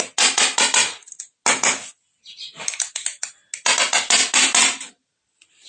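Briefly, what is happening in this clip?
Small steel padlock and its key being handled: bursts of metallic clicks and clinks as the key is worked in the lock.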